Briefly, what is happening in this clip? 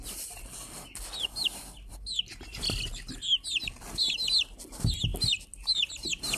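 Young chicken chicks peeping over and over in short, falling chirps, with feathers rustling and wings flapping as they move about in a cardboard box.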